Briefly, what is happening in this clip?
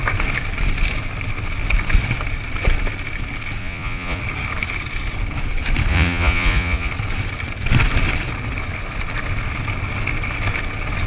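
Mountain bike riding down a rough, rocky trail: a low wind rumble on the microphone with frequent clicks, knocks and rattles as the bike jolts over stones, over a steady high hum.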